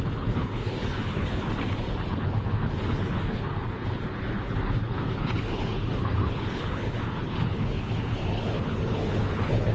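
Steady low engine rumble, unbroken, mixed with wind noise on the microphone.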